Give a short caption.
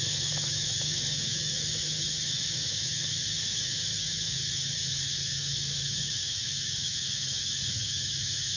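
Continuous high-pitched insect drone, as from a cicada chorus, holding steady throughout, over a low rumble.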